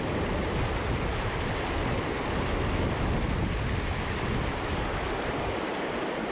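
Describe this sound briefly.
Mountain stream rushing steadily, an even wash of water noise.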